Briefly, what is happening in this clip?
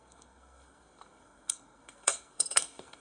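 Small handling noises on a camcorder body: a faint low hum.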